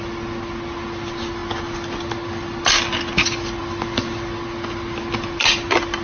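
Plastic DVD case snapping open with a sharp click about two and a half seconds in, then smaller plastic clicks. Near the end comes a louder double click and a few quick snaps as the disc is pressed off its centre hub. A faint steady hum runs underneath.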